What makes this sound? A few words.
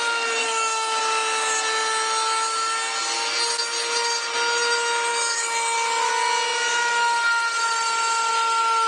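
router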